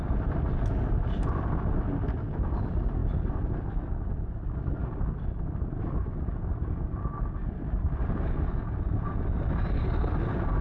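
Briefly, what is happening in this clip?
Steady low background rumble with a few faint clicks and taps.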